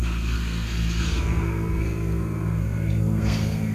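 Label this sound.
motor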